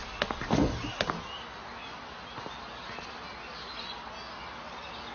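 A few sharp knocks or steps within the first second and a half, then a steady low background hiss with faint high chirps.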